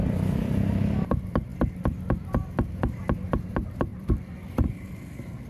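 Meat cleaver chopping grilled pork on a chopping block: rapid, even strikes about four a second start about a second in, then slow to a few single chops near the end. Before the chopping there is a steady low rumble.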